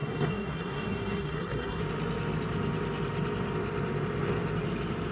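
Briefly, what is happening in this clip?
Excavator's diesel engine running steadily under load as its bucket pushes a vibratory roller compactor uphill, heard from the cab.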